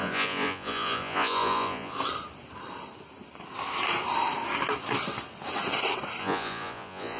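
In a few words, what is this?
breathing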